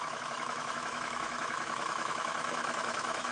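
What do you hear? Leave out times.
Single-cylinder Bing hot air engine running with a fast, even mechanical beat, its wick burner just pulled away so it is running only on residual heat in the cylinder.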